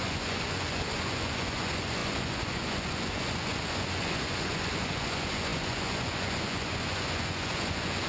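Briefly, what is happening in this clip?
Cessna 162 Skycatcher's engine running at steady power on the takeoff roll, its drone soon buried under loud rushing wind on the wing-mounted camera's microphone as the plane gathers speed, lifts off and climbs.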